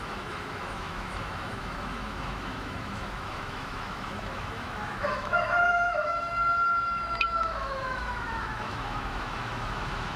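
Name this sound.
animal call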